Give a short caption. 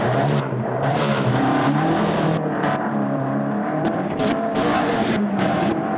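Mk1 Ford Escort rally car's engine heard from inside the cabin at full effort, the revs climbing and dropping again and again through the gear changes. Steady road noise from the tyres on the loose gravel surface runs beneath it.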